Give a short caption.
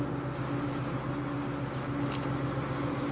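FS D445 diesel-electric locomotive's engine running with a steady low hum as it approaches hauling a regional train, growing steadily louder.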